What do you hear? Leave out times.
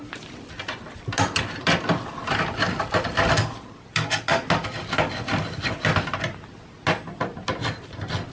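Screwdriver backing out the CPU heat sink screws of a Dell OptiPlex 5050 small-form-factor desktop.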